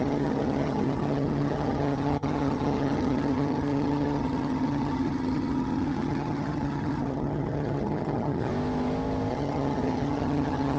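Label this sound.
race car engine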